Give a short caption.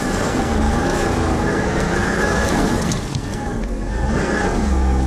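Ski-Doo Skandic 900 ACE snowmobile's three-cylinder four-stroke engine running under load, its pitch rising and falling as the throttle is worked, with a steady higher whine alongside.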